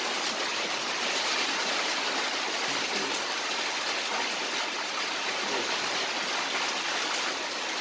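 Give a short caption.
Rain falling steadily on a wet concrete yard, with a stream of water pouring from a roof spout and splashing on the ground below.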